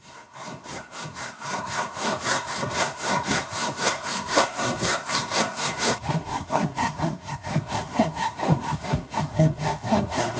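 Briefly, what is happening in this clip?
Handsaw cutting through a wooden beam by hand, with rapid, even back-and-forth strokes of the blade rasping in the wood.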